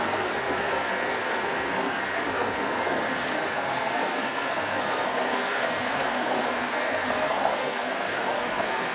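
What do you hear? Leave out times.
Kuzlitmash KB8336 knuckle-joint press running, its main drive motor and flywheel giving a steady, loud mechanical noise without distinct blows.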